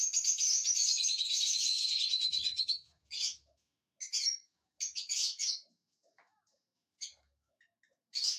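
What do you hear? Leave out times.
A flock of lovebirds chattering and chirping in shrill bursts.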